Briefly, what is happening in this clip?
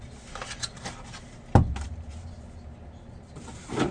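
Stack of trading cards in clear hard-plastic holders being handled on a tabletop.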